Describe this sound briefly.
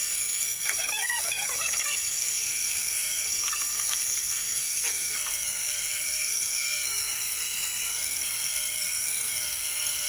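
Small benchtop wood lathe running with a steady high-pitched motor whine while a turning tool shapes a spinning cedar handle.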